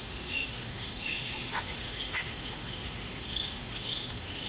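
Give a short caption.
A steady high-pitched insect drone.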